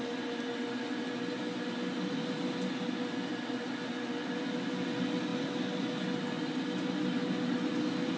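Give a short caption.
Metal lathe running with its tool taking a facing cut on a machined hub, coolant flowing.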